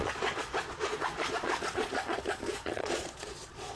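Handling noise from a rolled diamond painting canvas sheet being rolled and moved across a work surface: a string of irregular soft rustles and crackles that die down about three seconds in.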